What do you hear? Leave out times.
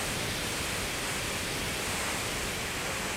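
Rushing wind noise on the microphone of the camera riding on a Flyzone Seawind RC seaplane in flight, with the steady hum of its electric motor and propeller underneath.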